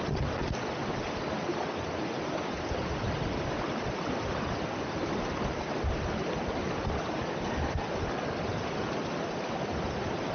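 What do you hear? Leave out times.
Shallow mountain stream running over rocks, a steady rushing hiss of water. A few short thumps break through it.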